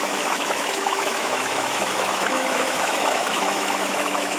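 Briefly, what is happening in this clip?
Shallow rocky stream running and trickling over stones and leaf debris, a steady rushing babble of water.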